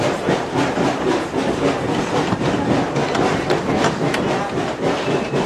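Open passenger car of a tourist steam train rolling along the track: a steady clatter and rattle of wheels and car, with a sharp clank about three and a half seconds in.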